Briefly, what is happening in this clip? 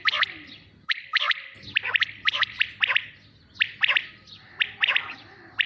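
Common quail calling over and over, short sharp notes coming in quick clusters with brief gaps between them.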